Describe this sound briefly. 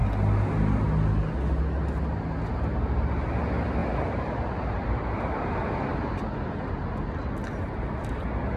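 Road traffic noise, a steady hum of cars with several louder swells as vehicles pass.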